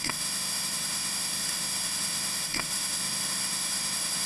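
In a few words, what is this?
mouse click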